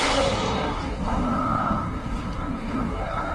Towcester, UK - british motorcycle grand prix 2022 ... moto two ...
british motorcycle grand prix 2022 ... moto two free practice three ... dpa 4060s on t bar on tripod to zoom f6 ...
6 August 2022, ~11:00